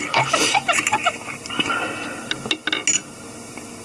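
A few sharp small clicks from fine fly-tying scissors being handled at the vise, the loudest two close together about three seconds in.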